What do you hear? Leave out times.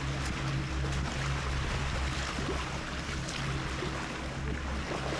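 Sea waves washing against a rocky shingle shore, with wind on the microphone, over a steady low drone.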